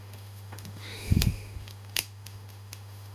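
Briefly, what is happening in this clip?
Handling noise of a small plastic toy figure being worked in the hands: scattered small clicks and rubbing as its stiff limb joints are moved.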